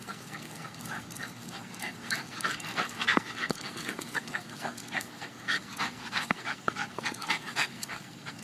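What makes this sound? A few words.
dog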